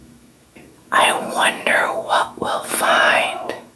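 A woman whispering softly. It starts about a second in and lasts nearly three seconds.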